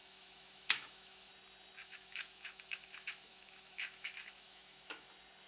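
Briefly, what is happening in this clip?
Light clicks and clacks of hard plastic as the jointed legs and head of a 3D-printed PLA elephant are moved by hand.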